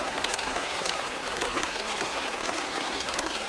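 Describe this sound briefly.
Small mountain stream running steadily over rocks, an even babble of water with faint scattered ticks.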